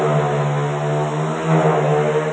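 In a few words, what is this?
power tool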